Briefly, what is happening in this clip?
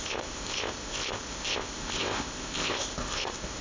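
A cat chewing in close-up.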